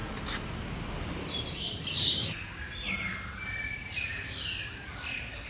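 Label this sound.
birds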